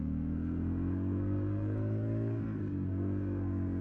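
Buell Lightning's 1203cc V-twin, fitted with aftermarket pipes, accelerating: the engine note climbs steadily, dips briefly at an upshift about two and a half seconds in, then climbs again, at only about a quarter throttle.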